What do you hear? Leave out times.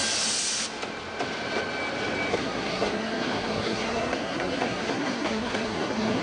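SOO Line diesel freight locomotives approaching with a steady engine rumble.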